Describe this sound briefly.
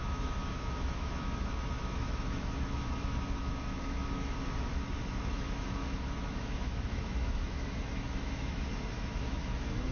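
Interior of a New Flyer C40-LF natural-gas city bus underway: a steady low engine and road rumble with faint constant whining tones.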